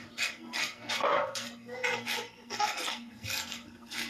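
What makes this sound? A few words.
food preparation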